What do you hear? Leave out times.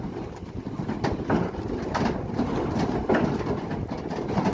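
Zebu heifers' hooves clattering and knocking on the floor of a livestock trailer as they crowd out of the rear door and jump straight down to the ground with no loading ramp, a steady rumbling clatter broken by many irregular bangs.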